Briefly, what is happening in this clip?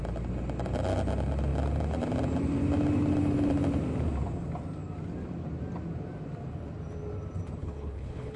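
A Detroit Diesel Series 60 engine running steadily, heard from the rear seats of an MCI D4000 coach.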